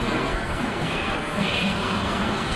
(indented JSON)
{
  "title": "yokohama, game hall",
  "date": "2011-06-28 18:10:00",
  "description": "Another recording of the same place. This time in the third floor of the building with a little different game structure.\ninternational city scapes - topographic field recordings and social ambiences",
  "latitude": "35.44",
  "longitude": "139.65",
  "altitude": "8",
  "timezone": "Asia/Tokyo"
}